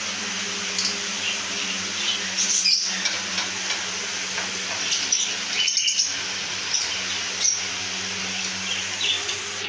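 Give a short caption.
Small caged parrots, budgerigars among them, giving short, high chirps here and there over a steady background hiss and low hum.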